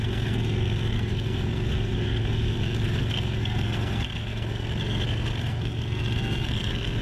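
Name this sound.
motorcycle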